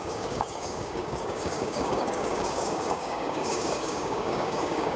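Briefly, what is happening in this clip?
Passenger coaches rolling past on jointed track: a steady rumble of steel wheels with clickety-clack over the rail joints and scattered sharp clicks.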